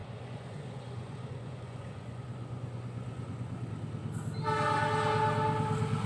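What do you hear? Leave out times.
Passenger train approaching and passing: the diesel locomotive's engine drone grows louder.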